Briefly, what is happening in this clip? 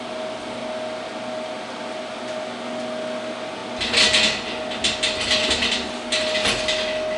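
GQF cabinet incubator running with a steady electrical hum.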